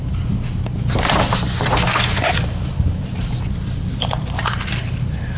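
Close handling noise: two spells of crackling and scraping, about a second in and again about four seconds in, over a steady low hum.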